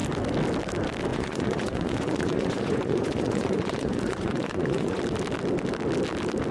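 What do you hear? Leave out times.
Steady wind noise buffeting the microphone of a 2007 Triumph Sprint ST 1050 motorcycle riding at road speed, at a constant level.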